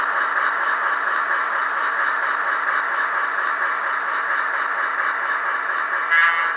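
Onboard sound of an HO-scale Broadway Limited Paragon 2 SW7 switcher model: a steady diesel engine sound played through the model's small speaker, thin and without bass. A short higher tone comes near the end, then the sound cuts off abruptly.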